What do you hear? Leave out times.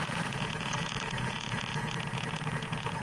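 Motorcycle engine running steadily under wind and road noise while riding.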